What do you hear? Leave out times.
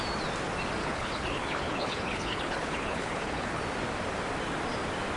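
A steady hiss of noise.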